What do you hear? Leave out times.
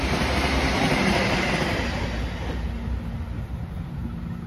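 Argo Semeru passenger train's coaches rolling past on the rails.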